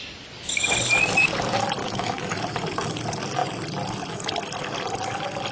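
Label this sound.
liquid pouring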